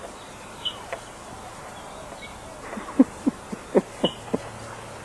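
Basset hounds giving a quick run of short, sharp barks, six or seven in a row, starting about halfway through.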